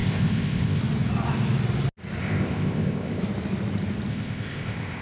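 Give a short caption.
Steady outdoor street ambience.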